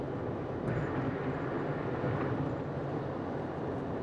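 Steady road and engine noise inside a car cruising at highway speed: an even hiss over a low hum.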